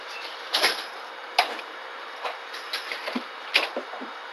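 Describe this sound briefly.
A small pet monkey scrambling about its wire cage and perch, making irregular clicks, scratches and light knocks over a steady hiss from a home security camera's microphone.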